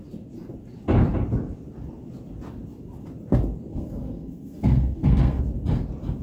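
Dull knocks and thumps on wood, with one sharp knock about three seconds in and a cluster of thumps near the end, as a horse shifts about in a stall.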